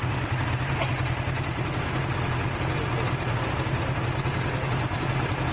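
Polaris RZR side-by-side's engine running steadily, a constant low drone with noise spread over it and no change in pitch.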